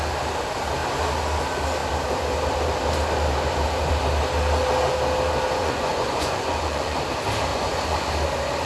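Passenger train carriages running along the track at speed, heard from an open window: a steady low rumble of wheels on rail with a faint whine and a few light clicks.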